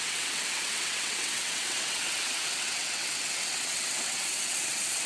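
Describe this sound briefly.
Waterfall pouring in several streams off a cliff into a deep plunge pool: a steady rushing of water.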